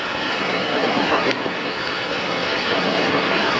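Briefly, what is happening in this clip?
Boeing 747-400 freighter's four turbofan engines running as the jet rolls along the runway.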